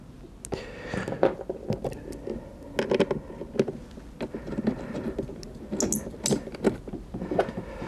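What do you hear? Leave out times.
Irregular metal clicks, knocks and scrapes of cable lugs being fitted onto battery terminals and their bolts tightened with a spanner.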